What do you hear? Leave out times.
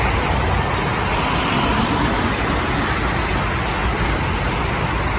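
Steady city traffic noise: a low, even rumble of cars on a wide road.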